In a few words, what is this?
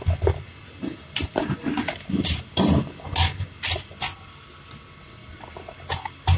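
clicks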